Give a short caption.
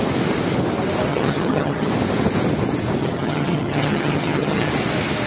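Strong wind buffeting the microphone over rough surf, with waves breaking and washing across a stone breakwater; a steady, dense rush.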